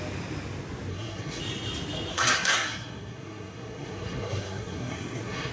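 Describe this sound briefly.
Steady low background rumble.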